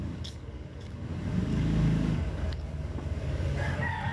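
A vehicle passing by, its low rumble swelling to a peak about two seconds in and then fading. Near the end a rooster starts crowing.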